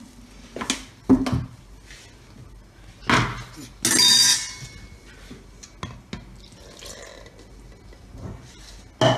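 A metal spoon clinking against a stainless steel mixing bowl: several separate clinks, a louder ringing clatter a little past the middle, and a last clink near the end as the spoon is laid in the bowl.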